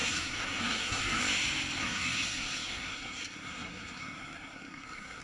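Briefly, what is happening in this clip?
Motocross dirt bike engine heard up close from on board, revving hard and easing off several times as the bike accelerates along the track.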